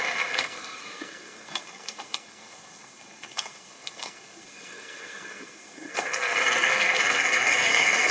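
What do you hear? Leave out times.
Model railway locomotive's electric motor whining and its wheels clicking along the track as the train runs.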